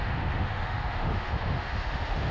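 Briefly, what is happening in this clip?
Steady wind rush over the microphone of a camera riding on a racing bicycle at speed, with road and tyre noise underneath.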